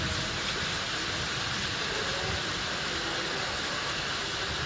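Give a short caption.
Steady hiss of water spraying from the Shinkansen track's snow-melting sprinklers.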